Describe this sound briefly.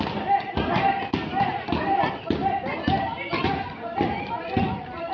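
Taekwondo kicks striking handheld kick pads in quick, irregular succession, a run of sharp thuds, with voices sounding over them throughout.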